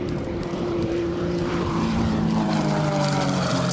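Aerobatic propeller plane's engine and propeller droning in flight, the pitch falling steadily from about halfway through as the sound grows a little louder.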